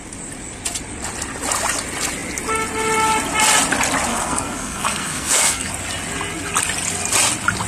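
Bamboo polo fish trap being plunged down into shallow muddy pond water again and again, a splash every second or two over a steady background noise. A short high-pitched tone sounds about two and a half seconds in.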